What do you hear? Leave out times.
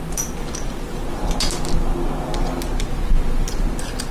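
Scattered small metal clicks and taps of a bolt and hand tool being worked into the muffler mount of a Go Ped scooter's small engine, over a steady low hum.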